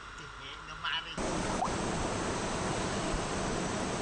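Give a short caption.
Muffled underwater sound from a camera held beneath the surface of a rocky river, with a few sharp knocks.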